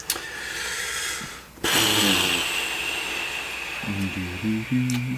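A person breathing in and then letting out a long breathy sigh, which starts suddenly about one and a half seconds in and slowly fades, followed near the end by a couple of short low hums or murmurs.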